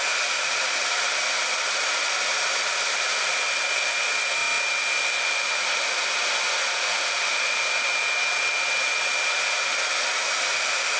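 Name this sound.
router spindle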